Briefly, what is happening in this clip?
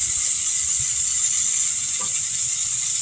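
Air hissing steadily out of a 19-inch car tire through its valve stem as the tire is deflated, with a few faint knocks.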